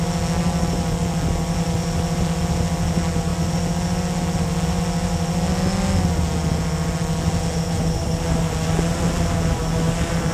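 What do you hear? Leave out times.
Blade 350QX quadcopter's electric motors and propellers whining steadily in flight, heard close from the camera mounted on the drone. The pitch shifts slightly now and then as it manoeuvres.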